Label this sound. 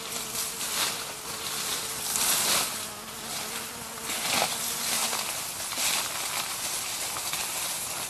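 insect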